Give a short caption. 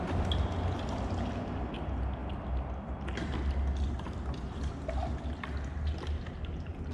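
Tap water poured steadily from a plastic jug into a plastic radiator coolant reservoir with rice inside, with a low rumble underneath.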